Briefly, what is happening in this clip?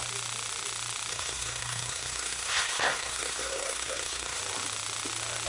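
Martial arts practice on foam mats: a few short thumps and slaps from bodies and uniforms.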